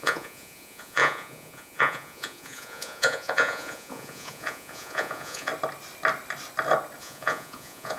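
Small screwdriver turning a machine screw down through a circuit board into a tapped hole in an aluminium heatsink: irregular sharp clicks and ticks of metal on metal as it is worked round, a few louder than the rest.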